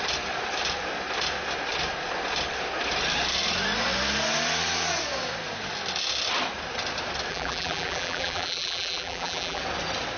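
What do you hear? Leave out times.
Truck-mounted concrete mixer pump at work: its engine running steadily under machinery clatter.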